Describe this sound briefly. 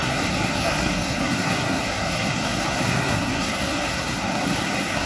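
Airbus H135 trauma helicopter running on the ground.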